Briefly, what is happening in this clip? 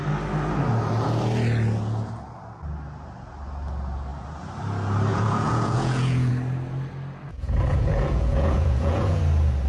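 Mercedes-Benz G550 V8 with a Fi Exhaust valved cat-back exhaust accelerating hard past, its pitch climbing and dropping through the gears. The passes swell and fade.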